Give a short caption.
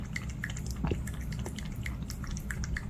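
A cat lapping water from a bowl: a faint, irregular run of small quick wet clicks over a low steady hum.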